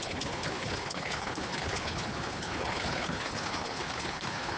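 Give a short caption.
Steady running noise of a 15-inch-gauge miniature railway train: wheels on the rails and the rush of wind beside the carriage.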